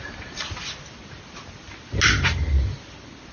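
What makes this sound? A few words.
knocks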